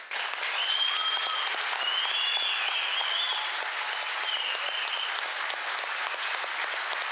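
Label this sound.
applause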